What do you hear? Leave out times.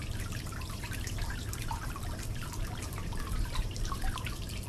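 Water trickling and dripping from tier to tier of a small tabletop cascade fountain into its basin: a steady splashing trickle full of small drips, over a low steady hum.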